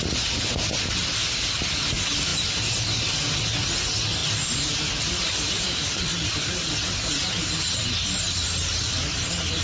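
A large flock of starlings in roost trees giving a continuous, dense high chatter of countless overlapping calls. There is one sharp click just under a second in.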